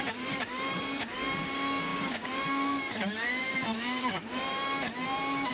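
Sujata 900-watt juicer mixer grinder running as a juicer at high speed. Its motor whine dips in pitch and recovers every second or so as beetroot chunks are pushed down the feed chute onto the spinning cutter and load the motor.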